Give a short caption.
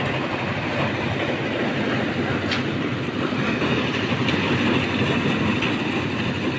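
Concrete-mixing machinery and the ladder-lift hoist running steadily during a slab pour, with a couple of sharp clanks along the way.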